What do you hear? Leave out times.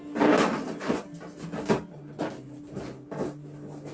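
Inflated balloons being handled and pressed into a balloon cluster: irregular rubbery knocks and rubbing.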